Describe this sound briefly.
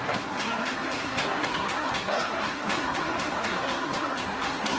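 An old engine running steadily with a fast, even beat of knocks and clicks.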